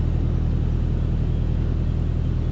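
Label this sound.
tractor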